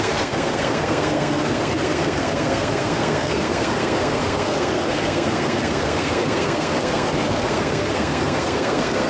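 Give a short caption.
Stream water running steadily.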